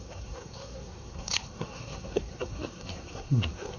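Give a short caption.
A person chewing food close to the microphone: irregular wet smacks and clicks of the mouth.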